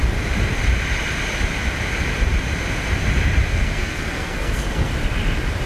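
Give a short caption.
Wind buffeting the microphone with a steady low rumble, over waves breaking and washing on a shingle beach.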